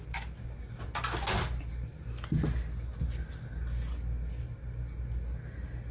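Paper and craft tools being handled on a work table: a few light clicks, a short rustle of paper, and a knock a little over two and a half seconds in, over a low steady hum.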